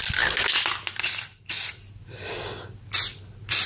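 Aerosol spray paint can hissing: one longer burst of spray, then four short puffs.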